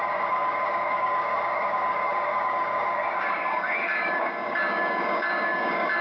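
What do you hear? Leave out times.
MTH O-gauge GE Evolution Series diesel locomotive with a steady engine sound from its speaker.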